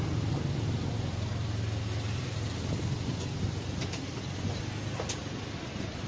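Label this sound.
vehicle engine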